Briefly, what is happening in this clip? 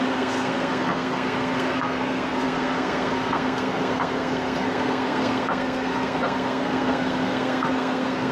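Diesel engine of a 50-ton rotator wrecker running steadily at raised speed with a constant hum while its winches roll an overturned tanker truck upright.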